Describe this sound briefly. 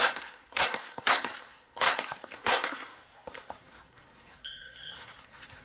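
A CZ 9 mm pistol firing fast pairs and short strings of shots during an action-shooting stage, with short pauses as the shooter moves between positions.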